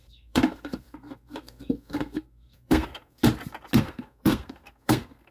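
Blue plastic lid being pressed and snapped down onto a water-filled plastic bucket by hand: sharp plastic knocks, a few scattered at first, then a run of strong ones about twice a second as the rim is pushed home around the edge.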